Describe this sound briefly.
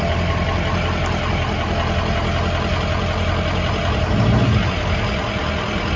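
A tow truck's engine idling steadily.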